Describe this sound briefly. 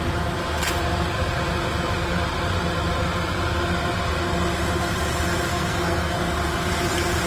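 Hot air rework station blowing steadily.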